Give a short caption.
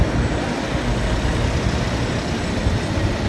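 Distant city traffic running steadily.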